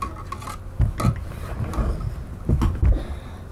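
Hard plastic parts of a toy RC helicopter clicking and knocking against a stone countertop as the helicopter and its loose shell are handled. Irregular clicks and clunks, the loudest about two and a half seconds in.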